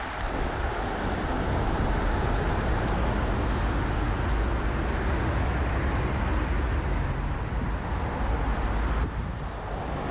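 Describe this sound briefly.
Wind rushing over the microphone of a moving bicycle, mixed with the sound of car traffic on the road alongside.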